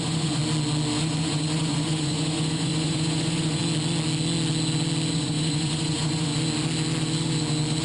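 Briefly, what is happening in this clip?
Quadcopter's electric motors and propellers, heard close up from a camera on the frame.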